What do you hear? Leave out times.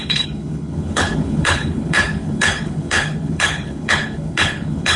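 Hand hammer striking red-hot coil-spring steel on an anvil, forging a knife blade.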